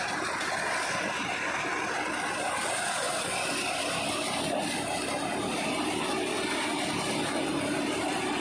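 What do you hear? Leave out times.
Tractor-driven paddy thresher running steadily under load: the Powertrac Euro 50 tractor's diesel engine and the threshing drum running together as rice straw is fed through and blown out of the chute.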